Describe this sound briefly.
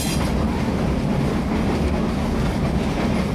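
Passenger train running along the track: a steady low rumble of the wheels on the rails.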